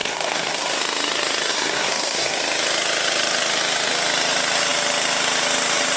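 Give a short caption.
Small petrol-engine water pump running steadily, with water rushing down a sluice box.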